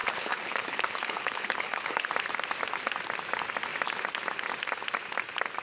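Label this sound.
applause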